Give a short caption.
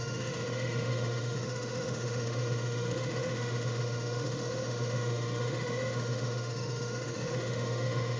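JFJ Easy Pro disc repair machine running a repair cycle: its motor gives a steady low hum with a few higher steady whining tones over it, unchanging throughout.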